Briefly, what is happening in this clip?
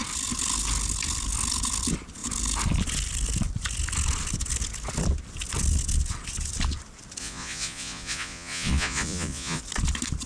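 Gloved hands working in a motorcycle engine's intake ports: irregular scraping and rustling with scattered light clicks and soft low bumps.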